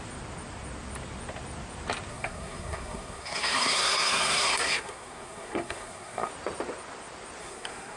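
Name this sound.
cordless drill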